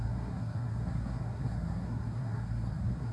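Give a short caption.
A steady low machine hum with no speech.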